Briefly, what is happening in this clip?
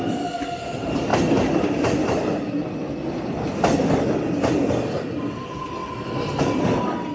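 Melbourne suburban electric train passing at close range, its wheels clacking repeatedly over the rail joints. Thin whining tones slowly fall in pitch throughout.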